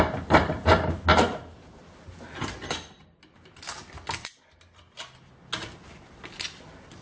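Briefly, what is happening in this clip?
Thin tin-can mould being torn and peeled off a cast aluminium slug clamped in a steel bench vise: irregular metallic clinks, rattles and scraping of sheet tin and pliers, busiest in two spells with a quieter stretch between them.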